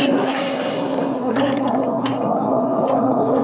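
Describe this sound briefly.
Footsteps crunching and clicking on bare lake ice.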